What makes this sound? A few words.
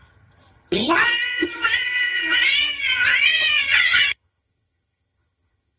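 chicken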